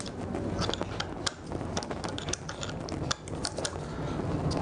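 Irregular metallic clicks and taps of a small wrench being worked on a fitting at the fuel tank opening of a BMW K100 motorcycle, loosening it.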